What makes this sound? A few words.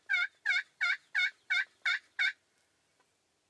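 turkey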